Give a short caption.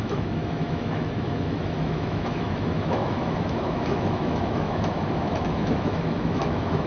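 Electric train running along the track, heard from inside the driver's cab.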